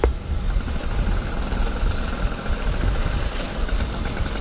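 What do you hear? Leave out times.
Vintage Vespa Super 150 scooter's two-stroke single-cylinder engine running on the move, under a heavy rumble of wind on the helmet-mounted microphone.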